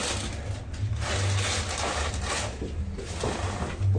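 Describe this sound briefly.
Soft rustling and scuffing as clothing and bodies shift on a padded chiropractic adjusting table while the patient's head and shoulders are positioned by hand, in several short spells with no sharp crack.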